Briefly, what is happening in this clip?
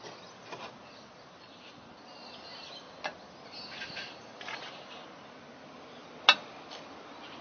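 Hand work on roof ridge capping: scattered knocks, scrapes and clinks of ridge cap tiles and mortar being worked.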